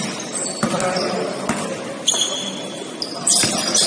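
Basketball bouncing on the court, about one bounce a second, with a louder knock a couple of seconds in and sneakers squeaking on the floor.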